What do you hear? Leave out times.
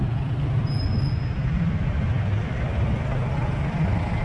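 Street traffic heard from a moving bicycle: small motorcycle and tricycle engines running and passing, with road noise.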